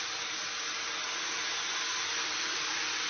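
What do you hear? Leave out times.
KATO N-scale model trains running on their track, the wheels and motors giving a steady high rolling hiss that swells louder.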